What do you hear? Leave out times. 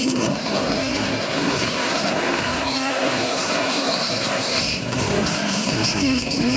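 Holden VH Commodore V8 doing a burnout: the engine held high and revved up and down again and again, over the screech of the rear tyres spinning against the track.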